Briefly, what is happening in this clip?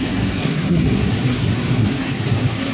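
Heavy rain falling steadily.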